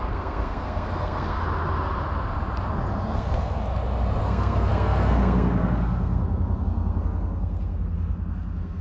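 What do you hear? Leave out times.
A train rolling past: a steady rumble with wheel and rail noise.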